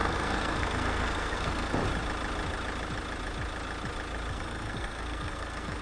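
Common-rail diesel car engine idling steadily with the hood open.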